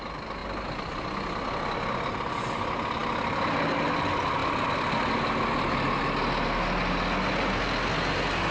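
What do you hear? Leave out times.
Scania truck on the road: steady engine and road noise.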